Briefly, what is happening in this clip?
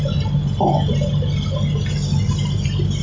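Steady low hum of room noise.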